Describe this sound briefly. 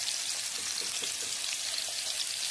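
Minced-meat patties frying in a little hot oil in a pan over lowered heat, giving a steady sizzle.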